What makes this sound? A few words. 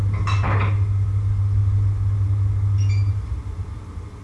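cookware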